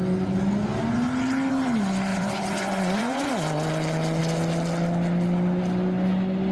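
A 6.7 Cummins inline-six turbodiesel in a Ram pickup making a drag-strip pass. The engine note climbs, dips twice as it shifts at about one and a half and three seconds in, then holds steady before falling near the end, with a high thin whistle above it.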